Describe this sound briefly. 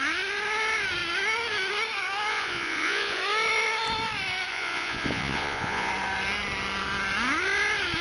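Small two-stroke nitro engine of an RC touring car, a ported VX.18, revving up and down as the car is driven.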